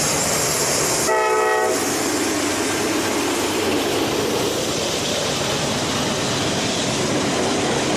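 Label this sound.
freight train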